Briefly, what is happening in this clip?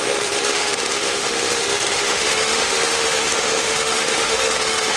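Hand-built 9-cylinder model radial engine with a 32-inch wooden propeller, hand-propped.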